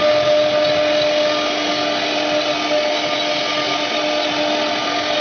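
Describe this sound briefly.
CNC router spindle carving a wooden door panel.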